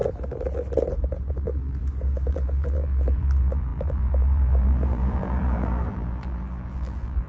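Wind rumbling on the microphone with scattered light clicks and taps of handling. There are a few louder knocks about half a second to a second in, and a soft whoosh swells and fades in the middle.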